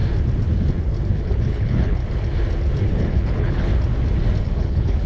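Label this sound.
wind noise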